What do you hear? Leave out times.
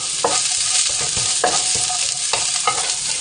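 Sliced onions sizzling in hot ghee in a nonstick wok, with a steady frying hiss.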